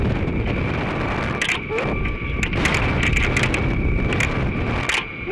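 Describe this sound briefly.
Air rushing past a descending sounding rocket, heard through its onboard camera's microphone: a steady low rumble broken by irregular clicks and knocks, with a faint steady high whine.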